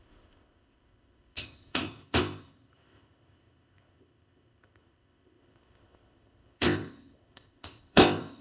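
A metal block used as a makeshift hammer strikes a pin in a mechanical calculator's frame part to drive it out. There are three quick sharp metal blows with a brief bright ring, a pause of several seconds, then more blows and a clatter of metal near the end. The pin is not yet coming out.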